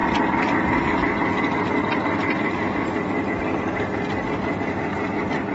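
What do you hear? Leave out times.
5-inch gauge miniature train running along the track: a steady mechanical whine and wheel rumble with scattered clicks from the rails, fading gradually as the train pulls away.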